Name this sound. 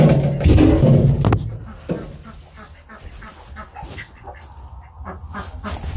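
duck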